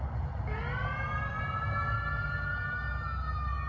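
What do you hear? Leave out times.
Emergency vehicle siren wailing.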